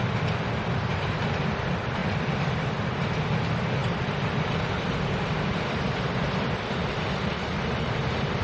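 Taiwan Railways electric multiple unit commuter train running past on the elevated line: a steady rumble of wheels on rail.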